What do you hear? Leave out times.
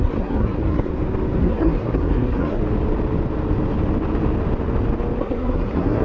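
Wind rushing over the microphone of a moving motorcycle, with the Hero Xpulse's engine running underneath.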